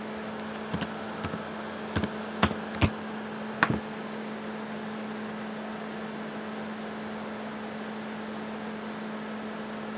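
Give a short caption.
Computer mouse clicks and keyboard keystrokes over a steady electrical hum.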